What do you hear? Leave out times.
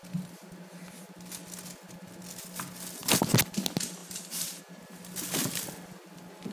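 Crinkling and rustling of a shiny cellophane-strip wand toy as kittens bat and bite at it, in irregular bursts.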